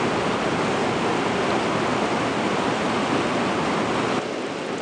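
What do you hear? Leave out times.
Steady rushing noise of heavy rain and running floodwater, with wind on the microphone. A low steady hum runs under it for about the first two-thirds.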